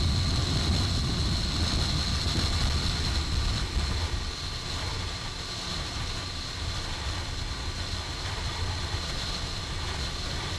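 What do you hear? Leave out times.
Aprilia RS4 125's single-cylinder four-stroke engine running at steady revs at speed, under heavy wind rumble on the microphone.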